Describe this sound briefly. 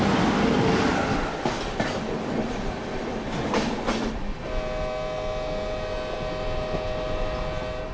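Passenger train running on the track with a rumbling clatter and a few sharp clicks.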